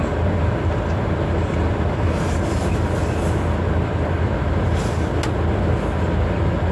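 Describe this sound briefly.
Steady low vehicle rumble inside a car's cabin.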